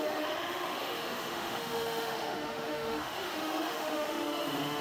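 Hushtone upright vacuum cleaner running on its low power setting, pushed over olefin carpet: a steady whir with a few humming tones that waver as it moves.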